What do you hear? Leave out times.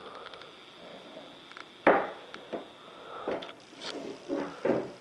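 Hands prying and fiddling at a GoPro camera's packaging box, trying to get it open. It makes irregular clicks, scrapes and knocks.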